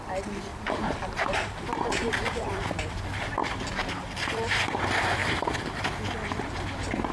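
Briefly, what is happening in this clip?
Tennis doubles rally on a clay court: a series of sharp, irregularly spaced knocks of the ball being struck.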